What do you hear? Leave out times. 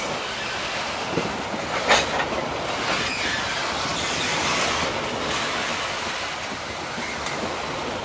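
Freight train of boxcars rolling past at close range: steady rumble of steel wheels on the rails, with irregular clacks and knocks as the wheels pass rail joints and the cars jostle.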